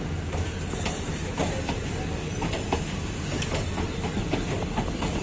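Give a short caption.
Indian Railways ICF passenger coaches rolling past as the train pulls out: a steady rumble of wheels on rail, with frequent irregular clicks and knocks from the wheels on the track.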